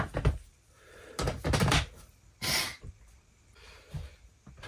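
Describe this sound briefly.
Hand trigger spray bottle misting a mushroom substrate tray inside a plastic shoebox tub.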